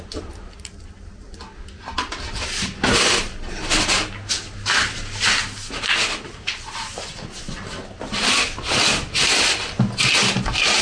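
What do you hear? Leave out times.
Pounded, roasted cocoa beans rattling and swishing in a large aluminium tray as it is tossed to winnow off the loose shells.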